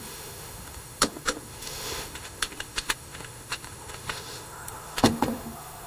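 Small metal outboard gear case parts clicking and knocking as they are handled and set down on a wooden table. Several light clicks, then a louder knock with a short ring about five seconds in.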